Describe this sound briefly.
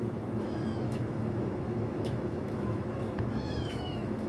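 An animal's high, thin cries, about three of them, each falling in pitch.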